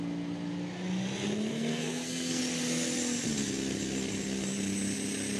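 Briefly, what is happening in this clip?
Pro Stock pulling tractor's turbocharged diesel engine running steadily at the line.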